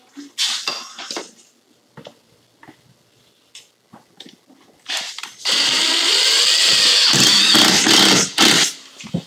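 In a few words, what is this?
screw gun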